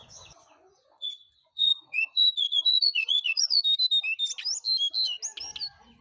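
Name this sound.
songbird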